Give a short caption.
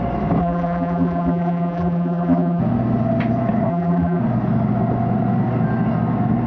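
Tokaido Shinkansen N700A train running at speed, heard from the vestibule deck: a steady rumble of running noise with a whine that slowly rises in pitch.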